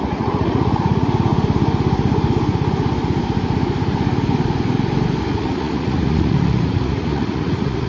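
Floodwater rushing over a submerged road culvert, a loud, steady, deep rushing sound of a river in spate.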